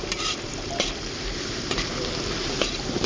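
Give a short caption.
Garlic, chilli and sliced onion frying in oil in a metal wok: a steady sizzle, with frequent clicks and scrapes of a metal spoon stirring against the pan.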